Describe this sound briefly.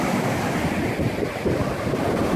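Lake surf breaking and washing over a rocky shoreline in a strong onshore wind, with wind buffeting the microphone.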